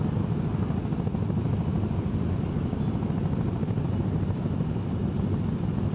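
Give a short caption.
Motorcycle engines idling in a stopped pack of sport bikes: a steady, loud low rumble.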